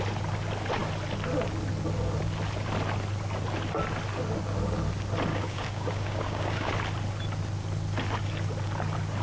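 Water splashing and trickling around boats on a river in small irregular splashes, over a steady low hum.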